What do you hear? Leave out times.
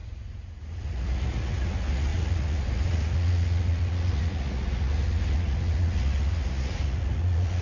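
Wind buffeting the microphone in a heavy, steady rumble over rushing, splashing water on open choppy water.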